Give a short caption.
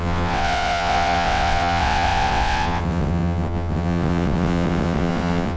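Nissan S13 drift car's engine revving up and down while the tyres squeal in long, repeated stretches as the car slides, heard from inside the cabin.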